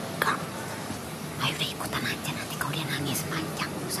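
Hushed whispering: several short whispered phrases, faint against a quiet room.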